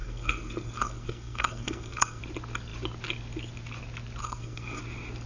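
A person chewing food close to the microphone: soft scattered mouth clicks and smacks over a faint steady hum.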